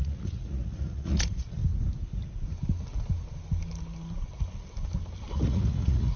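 Gusty low rumble of wind buffeting the microphone, with two sharp clicks, one at the start and one about one and a half seconds in.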